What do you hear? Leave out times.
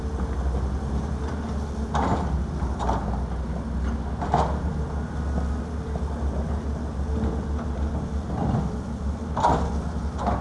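Heavy diesel engines of excavators at work, running steadily with a constant low hum. About a dozen sharp clanks and knocks come at irregular intervals, as buckets swing and dump earth and rock into a steel dump-truck bed.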